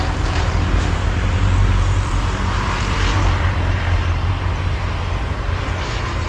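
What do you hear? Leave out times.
Steady low rumble with a broad hiss over it, loud all the way through, like outdoor wind or distant engine noise.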